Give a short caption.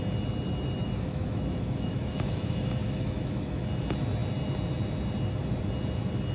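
Embraer E175's GE CF34 turbofan engines in the climb, heard from inside the cabin as a steady low rumble with a faint constant whine on top.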